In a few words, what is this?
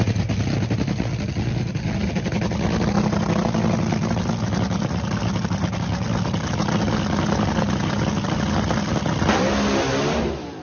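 dragster engine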